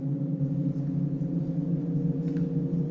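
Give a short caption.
Several large suspended gongs played together, a continuous shimmering wash of many overlapping ringing tones.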